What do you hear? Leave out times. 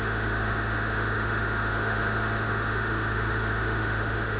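Outboard motor running at a steady, unchanging speed, pushing the boat along.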